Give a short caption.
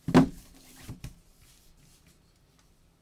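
A cardboard shipping box being handled and opened: scattered knocks and scraping cardboard.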